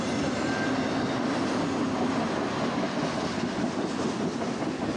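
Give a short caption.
Freight train of autorack cars rolling past at close range: a loud, steady rumble of steel wheels on the rails as car after car goes by.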